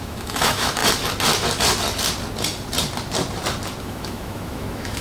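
Serrated bread knife sawing through the crisp crust of a crusty no-knead loaf: a quick run of crackling crunches for about three seconds, then a few fainter crust crackles near the end.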